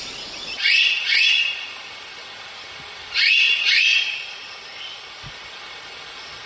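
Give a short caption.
White-winged magpie calling.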